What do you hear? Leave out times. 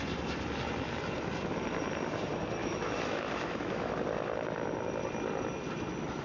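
Helicopter flying overhead: the steady chop of its rotor blades and engine running without a break.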